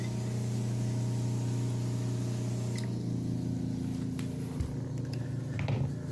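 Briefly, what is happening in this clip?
Carpet-cleaning machine motor running with a steady hum whose pitch shifts a little now and then.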